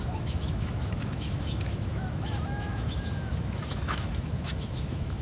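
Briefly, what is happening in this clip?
Outdoor ambience.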